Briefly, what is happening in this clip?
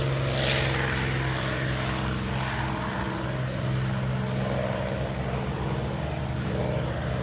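Piston-engined propeller warbird aircraft droning steadily.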